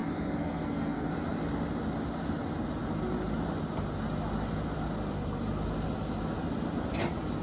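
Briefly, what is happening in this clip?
Diesel engine of a JCB 3DX backhoe loader running steadily while the backhoe arm digs.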